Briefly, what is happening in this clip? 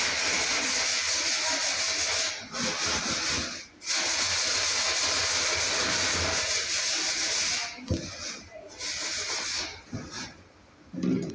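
Scrubbing inside a commercial oven's cavity: a long rubbing noise broken by several short pauses.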